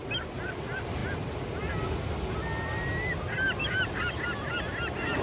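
Birds calling in runs of short squawks, busiest about two-thirds of the way through, over the steady noise of sea waves breaking below a cliff.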